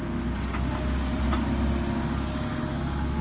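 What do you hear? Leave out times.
Deere 75D compact excavator's diesel engine running steadily while the boom, arm and bucket are worked and the upper structure swings, with a few sharp knocks.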